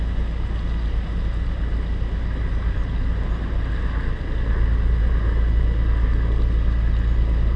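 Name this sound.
boat engine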